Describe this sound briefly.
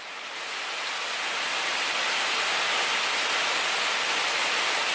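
Steady rushing of a shallow river flowing over rocks.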